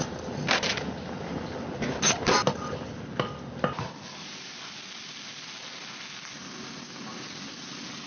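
A few sharp clacks of cookware, then thin slices of frozen beef brisket sizzling steadily in a hot wok as they are stirred with spatulas.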